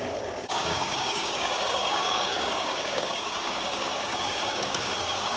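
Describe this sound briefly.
Regner Lumberjack live-steam garden locomotive running along its track with its cars in tow, a steady mechanical running noise of the engine and wheels on the rails.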